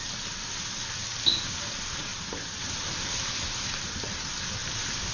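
Garlic sizzling in hot oil in a metal pot while being stirred with a spoon, cooked only until fragrant and not browned. There is a steady frying hiss and one sharp clink about a second in.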